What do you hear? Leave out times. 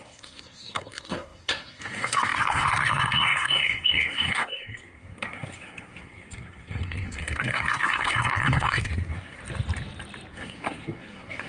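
A few sharp chops of a billhook blade through goat head into a wooden log.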